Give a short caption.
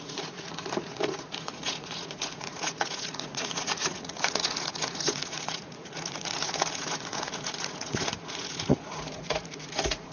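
Clear plastic cellophane sleeves crinkling and rustling as stickers, a card and a notepad are slid into them and handled with nitrile-gloved hands, in irregular bursts with short pauses.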